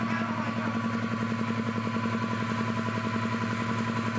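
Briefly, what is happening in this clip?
Power Craft 2 HP twin-cylinder air compressor running.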